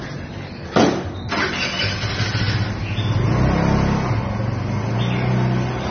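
A single loud knock about a second in, followed by an engine running, its pitch rising and falling.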